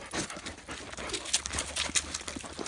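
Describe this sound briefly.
A large dog panting close by, with scattered short clicks and rustling.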